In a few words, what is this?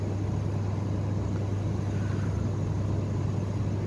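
hum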